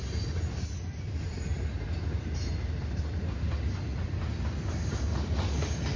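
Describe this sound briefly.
Norfolk Southern freight train cars rolling past close by: a loud, steady rumble of wheels on rail.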